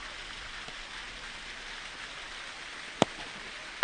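A single sharp thud of a football being struck about three seconds in, over a steady faint outdoor hiss.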